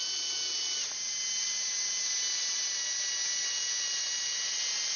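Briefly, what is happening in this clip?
Cordless drill running continuously at steady speed, boring a hole into the cast iron column of a Bridgeport milling machine.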